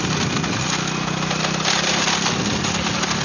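Motorcycle engine running at a steady pitch while riding, its hum sinking slightly near the end, with scattered rattles and knocks.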